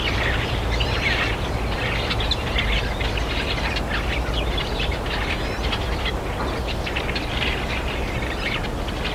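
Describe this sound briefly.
Many small birds chirping and singing at once, a dense chorus of short overlapping calls, with a low steady rumble underneath for much of the time.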